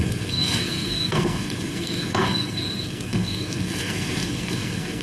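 Beef and vegetables sizzling as they stir-fry in a frying pan. A utensil knocks against the pan three times about a second apart, loudest in the middle.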